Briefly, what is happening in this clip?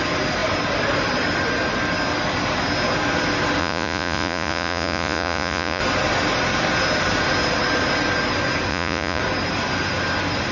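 Steady drone of running machinery on a margarine and shortening production line, a dense even noise with a few faint steady whines in it.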